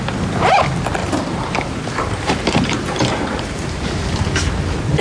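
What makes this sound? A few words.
cough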